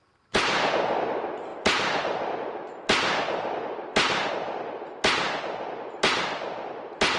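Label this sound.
pistol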